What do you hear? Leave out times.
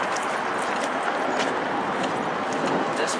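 Running footsteps on pavement and stone steps, faint and irregular, under a steady rush of outdoor noise from the moving handheld camera.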